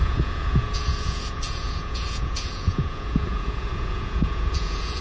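A steady low hum with a handful of short, soft low thumps scattered through it.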